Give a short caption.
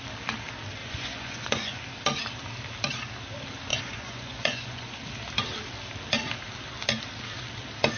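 Bitter gourd, egg and tempura stir-frying in a pan: a steady sizzle, with scrapes and clinks of a metal turner against the pan.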